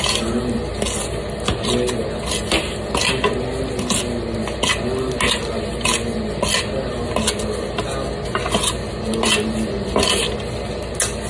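A metal spoon clinking and scraping against a glass mixing bowl as chicken is pressed and turned in flour. Sharp clinks come irregularly, about once a second, over soft scraping.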